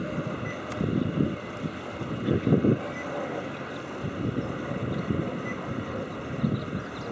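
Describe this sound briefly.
Wind buffeting the microphone in uneven low gusts, with a Cessna 152's engine faint beneath it as the plane lands at low power.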